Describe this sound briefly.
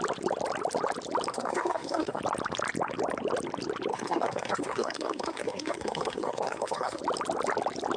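Water bubbling and splashing without a break, a dense run of many small liquid pops and drips.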